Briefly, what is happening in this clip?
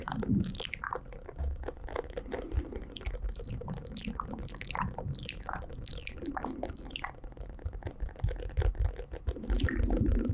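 Close-miked wet mouth sounds: a dense, irregular run of tongue clicks and lip smacks, with softer mouth noises in between.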